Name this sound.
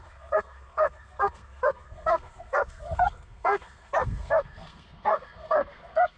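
dog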